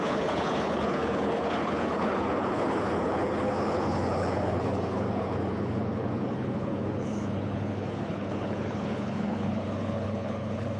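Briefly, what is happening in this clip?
A CrossCountry High Speed Train (Class 43 diesel power cars) pulling out of the platform. The leading power car's diesel engine runs under load as it passes.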